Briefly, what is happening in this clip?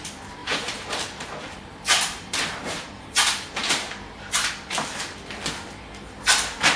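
Brown masking paper crinkling and rustling, with masking tape being handled, as the paper is laid and taped over a car bumper.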